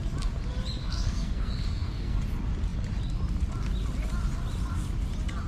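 Birds chirping and calling in many short rising-and-falling notes, over a steady low rumble.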